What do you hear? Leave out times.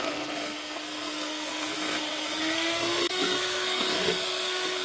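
Electric hand mixer running steadily, its twin beaters whipping eggs and sugar to a foam.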